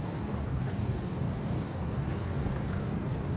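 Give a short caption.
Outdoor ambience of insects chirring in a steady, evenly pulsing high band over a low, even rumble.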